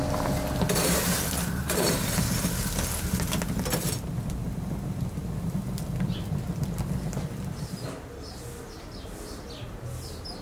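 Boiling water bubbling and splashing as a wire skimmer lifts potatoes out of the pot, with two louder splashes about a second apart early in the sound. After about four seconds it turns quieter: wood fire crackling faintly, then short high chirps.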